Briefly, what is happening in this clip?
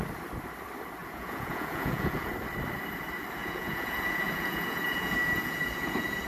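Long Island Rail Road M7 electric train passing at speed on the near track.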